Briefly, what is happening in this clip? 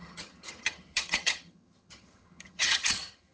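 Remington 870 pump action being worked back and forth by its new Magpul forend, giving sharp metal clacks and clicks. A few single clicks come first.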